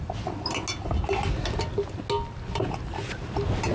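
Scattered metal clinks and knocks of steel parts as a lug wheel is worked onto a walk-behind tractor's axle and its pin pushed into a tight hole, with a sharper ringing clink about two seconds in.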